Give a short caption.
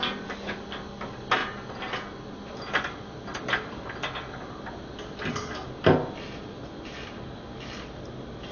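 Light, irregular metallic clicks and taps of bolts, nuts and tools being worked by hand as a skid plate's mounting bolts are snugged up to the cross member.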